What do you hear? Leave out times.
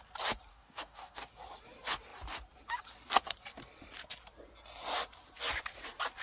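Large kitchen knife slicing through the fibrous husk of a fresh green coconut.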